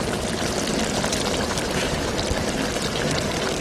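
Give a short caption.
Chicken curry simmering steadily in a pot.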